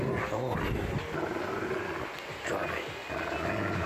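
A Rottweiler growling in play while mouthing and tugging a foam Nerf sword, loudest in the first second.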